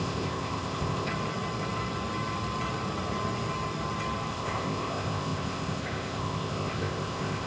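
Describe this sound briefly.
Large industrial dough mixer running steadily, its motor and drive giving a low hum while the arm churns flour and water in the rotating steel bowl.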